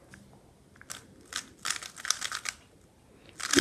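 A MoYu WeiLong GTS3M 3x3 speedcube being turned fast by hand: quick runs of light plastic clicks as the layers snap round, starting about a second in and stopping briefly before the end.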